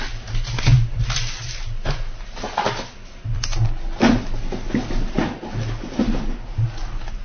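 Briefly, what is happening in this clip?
Hockey card packs being torn open and the cards handled: irregular bursts of wrapper tearing and crinkling and cards rustling, over a low steady hum.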